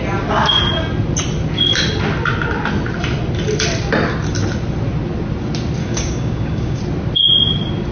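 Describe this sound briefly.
Close-up eating sounds: crab legs and shells being cracked and picked apart by hand, heard as many small clicks and snaps. There are a few short high-pitched pings of a dish or glass being touched.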